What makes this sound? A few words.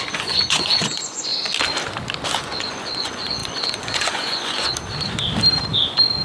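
bread knife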